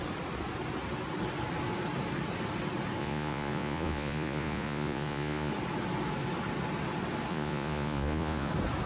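Rotating brushes of an Istobal M'NEX 22 rollover car wash scrubbing the car, heard from inside the cabin as a steady rushing swish with a faint steady whine from the machine.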